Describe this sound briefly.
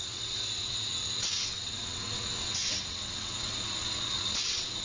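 Errepi Vittoria 1600 automatic label-roll rewinding machine running: a steady motor hum and high whine.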